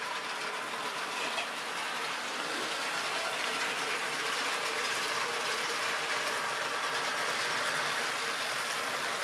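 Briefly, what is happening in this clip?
Model railway train running on the layout track: a steady whir of the locomotive's small electric motor and rolling wheels.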